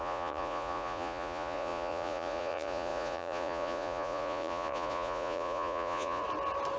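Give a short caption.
Scale model of the Burlington Zephyr streamliner running along its track, its electric drive giving a steady, even-pitched whine, with a few faint clicks.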